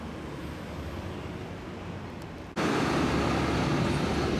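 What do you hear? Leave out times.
Outdoor city street ambience: a steady rumble of traffic with faint voices.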